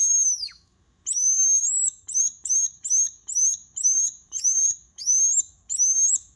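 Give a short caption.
A homemade tube bird-call whistle blown in a series of high, piercing notes that slide downward, imitating a bird's call. It starts with a long falling note.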